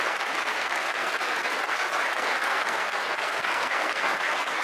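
Audience applauding, a steady even clapping of many hands.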